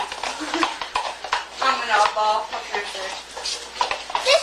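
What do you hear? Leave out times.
Overlapping chatter of children's and adults' voices, too jumbled for words to be made out.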